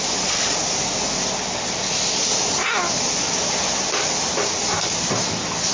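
Yellow-collared macaw giving one harsh squawk about two and a half seconds in that falls in pitch, then a shorter call near the end. A few sharp clicks come in between.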